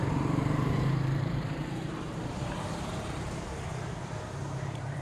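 Motor vehicle passing close by: a steady low engine hum, loudest in the first second and a half, over continuous road noise.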